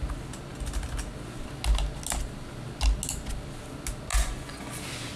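Computer keyboard typing: irregular keystrokes with short pauses between them, and one louder key strike about three-quarters of the way through.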